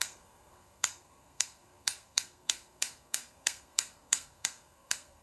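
Sharp point of a steel nail tapping and striking a smartphone's Gorilla Glass screen in a scratch test: about fourteen short, crisp ticks, about a second apart at first and quickening to about three a second.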